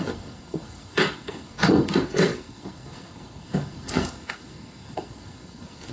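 Irregular light taps and knocks as kittens pounce on, paw at and bump a cardboard shoe box on a hard floor. A quick cluster of knocks about one and a half seconds in is the loudest.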